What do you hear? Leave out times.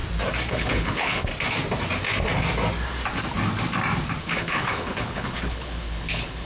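Pencil scratching on a wall in short, irregular strokes as a mural outline is sketched by hand.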